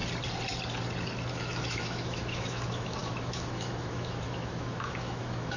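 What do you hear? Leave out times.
Liquid pouring from a stainless steel pot through a mesh strainer into a glass jar, a faint steady trickle with a few small drips and light ticks, as steeped citrus peels are strained out. A steady low hum runs underneath.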